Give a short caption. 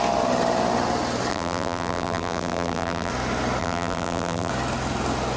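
Chaff cutter running steadily with a constant motor hum.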